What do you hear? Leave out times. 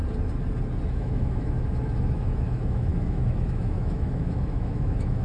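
Combine harvester running steadily while cutting soybeans: a muffled, low engine and machinery drone as heard from inside the cab.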